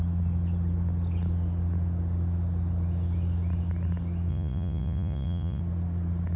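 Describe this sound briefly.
A steady low hum.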